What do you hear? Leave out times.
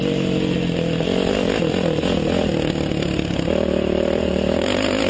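Dirt bike engine revving up and falling back over and over as the throttle is worked and gears change while riding a motocross track, picked up by a helmet-mounted camera.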